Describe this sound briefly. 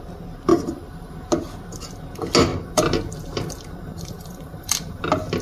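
Silicone-tipped kitchen tongs handling sauce-coated bok choy in a stainless steel frying pan: irregular clacks and knocks against the pan.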